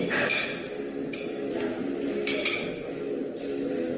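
Two faint metallic clinks from the loaded Eleiko barbell and its plates, once about half a second in and again about two and a half seconds in, as the deadlift is held at lockout and lowered.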